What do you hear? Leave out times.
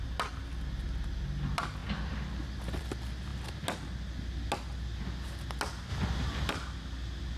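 Machete chopping into a long wooden pole.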